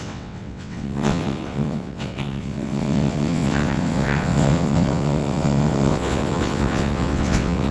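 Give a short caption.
Wheels of a rolling suitcase rumbling over concrete.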